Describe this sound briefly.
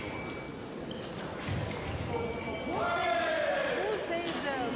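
Large sports-hall ambience with background voices, scattered sharp clicks and several brief high ringing tones.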